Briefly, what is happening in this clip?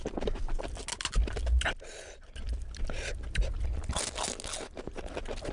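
Close-miked crunching and crackling of crisp panipuri shells as they are bitten, chewed and cracked open by hand.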